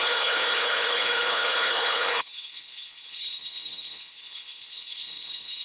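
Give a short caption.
Benchtop belt sander running steadily while a small walnut workpiece is sanded on the belt.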